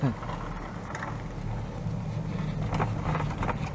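Low steady rumble of a moving chairlift ride, with a few faint clicks and knocks from the lift.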